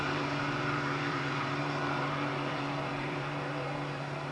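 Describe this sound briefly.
Steady drone of a helicopter's engine and rotor heard from inside the cabin: a hum of several steady tones over rushing noise.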